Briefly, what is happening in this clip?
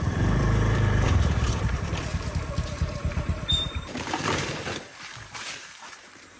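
Honda motor scooter riding up and stopping.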